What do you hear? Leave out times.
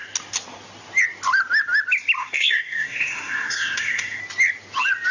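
White-rumped shama (murai batu) singing on and on: loud whistled phrases that glide up and down, broken by rapid trills and quick runs of clicking notes.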